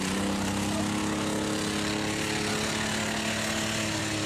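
Truck engine running at steady high revs, its pitch holding nearly level.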